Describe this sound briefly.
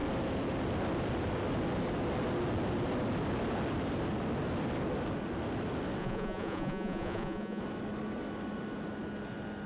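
Loud, steady rush of wind over a camera mounted under the wing of a radio-controlled T-28 model airplane in flight, with the plane's motor droning underneath.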